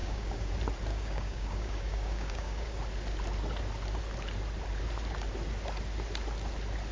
Portugal - Lago Azul Fluvial Beach structure
Lago Azul fluvial beach structure balacing on water, waves and a nearby buldozer in the background. Recorded with a pair of DYI Primo 172 capsules in AB stereo configuration onto a SD mixpre6 audio recorder.